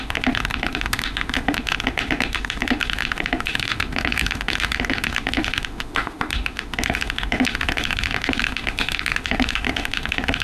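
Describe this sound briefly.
Fast continuous typing on a modded GK61 60% mechanical keyboard with lubed KTT Rose linear switches, a PE-foamed build and a bottom case filled with pennies and Kilmat dampening.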